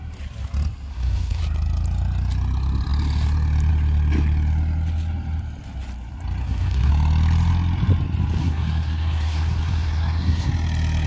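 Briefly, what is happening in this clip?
Ford farm tractor's diesel engine running steadily under load as it pulls a seven-disc plough.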